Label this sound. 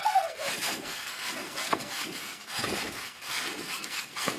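water beads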